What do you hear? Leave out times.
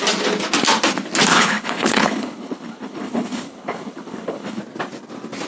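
A person moving about just after leaving the shot.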